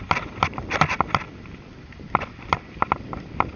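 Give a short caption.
Mongoose Salvo Comp full-suspension mountain bike riding over a bumpy sand-and-dirt trail.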